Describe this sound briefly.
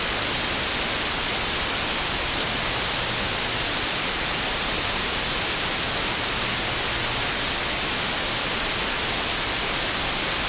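Steady, even hiss of the recording's own noise floor.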